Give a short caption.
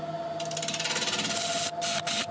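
Record Power Regent wood lathe spinning up with a rising whine.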